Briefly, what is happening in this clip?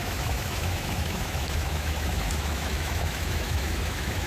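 Fountain and water channel running steadily, a continuous splashing hiss, with faint scattered clicks over it.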